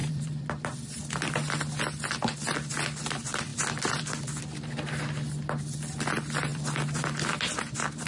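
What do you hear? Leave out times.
Hands crushing and squeezing molded baking soda star shapes and loose baking soda powder.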